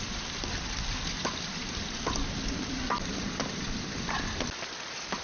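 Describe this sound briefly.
Wood fire crackling under a steaming wok, with scattered pops and clicks over a steady hiss.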